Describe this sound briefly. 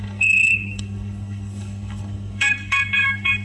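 Old Nokia mobile phone: faint keypad clicks as the menu buttons are pressed.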